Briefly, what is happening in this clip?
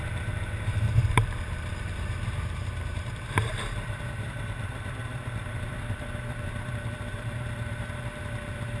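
Snowmobile engine idling steadily.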